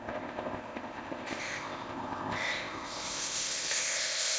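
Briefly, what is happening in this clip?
Steam locomotive and its train running, a steady rumble with clatter.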